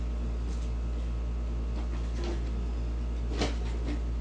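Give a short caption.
A steady low hum runs throughout.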